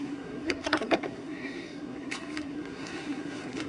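Handling noise as an opened CB radio is moved about on a bench: a quick cluster of light clicks and knocks about a second in, then single clicks twice more, over a steady electrical hum.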